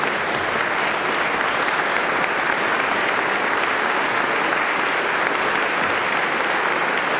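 A large crowd applauding steadily, many hands clapping at once in a sustained, even ovation.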